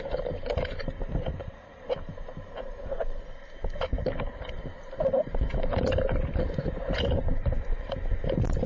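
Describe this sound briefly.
Underwater sound picked up by a diver's camera while swimming with a speargun: water rushing and rumbling over the housing, with irregular clicks and knocks from the gear being handled.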